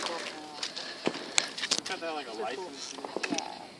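Voices of people talking quietly in the background, with a few light clicks around the middle; no firework bang is heard.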